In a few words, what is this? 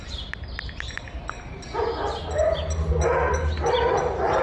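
dog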